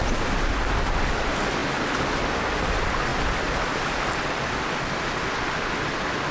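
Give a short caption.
Water of a small mountain stream running and trickling over rocks.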